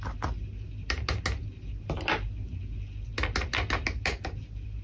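Irregular light taps and clicks in small clusters, from a paintbrush being dabbed over painted board and handled on the work surface.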